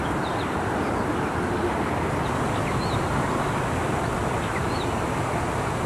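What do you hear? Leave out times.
Outdoor ambience: birds chirping in short, scattered calls over a steady hiss.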